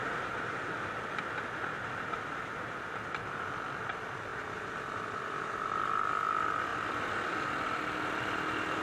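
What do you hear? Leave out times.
Mash Cafe Racer 250's single-cylinder four-stroke engine running steadily under way, heard from on board with road and wind noise over it.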